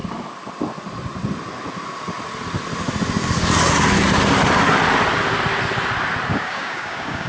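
A road vehicle passing close by: tyre and engine noise builds to a peak about three and a half seconds in and then fades away slowly.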